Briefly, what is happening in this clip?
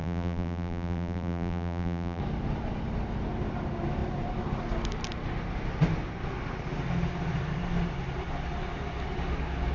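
Inside a Class 156 Sprinter diesel multiple unit on the move: the steady drone of its underfloor diesel engine mixed with wheel and track rumble.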